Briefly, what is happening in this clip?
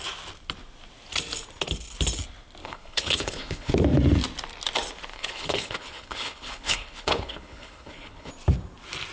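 Claw hammer knocking and prying at a smashed mobile phone's metal plate and circuit board, with irregular metallic clinks and bits of broken glass clinking and crunching.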